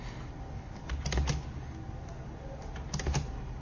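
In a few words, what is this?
computer keyboard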